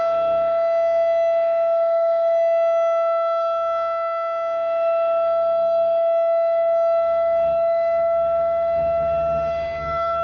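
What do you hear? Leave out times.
Federal Signal 2001-SRN electromechanical rotating siren sounding the steady Alert tone of its routine test, swelling and fading in loudness as the horn turns.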